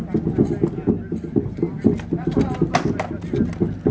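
Swords striking shields and armour in a bout of armoured combat: several sharp cracks, the loudest about three seconds in, over a constant low murmur of voices.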